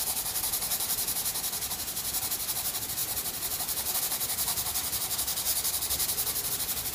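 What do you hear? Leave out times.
Graphite pencil shading on paper.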